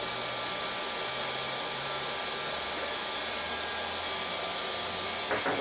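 Hand-held hot-air welding gun blowing a steady, loud rush of hot air onto TPO roofing membrane to heat-weld a seam. A brief knock comes near the end.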